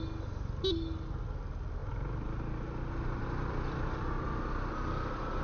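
A vehicle horn toots twice in quick succession, then once more, a little longer, about a second later. Under it runs the steady engine and wind noise of a motorcycle riding on the road.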